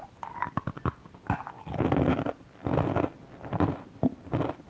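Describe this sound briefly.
A person chewing and crunching a chocolate-coated nut bar, close to the microphone.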